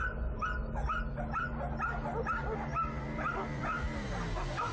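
A dog yipping and whimpering in short, high cries, about two a second, over a steady low drone.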